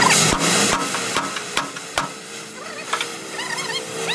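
Five hammer blows in an even rhythm, about two and a half a second, stopping a little past halfway.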